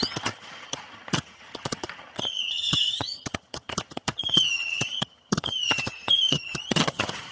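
Fireworks going off: several high, wavering whistles from whistling rockets among many sharp cracks and bangs, dying away near the end.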